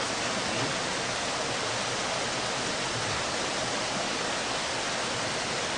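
Steady rush of water flowing through stacked flow-through hatchery incubator trays, each tray fed from the one above it.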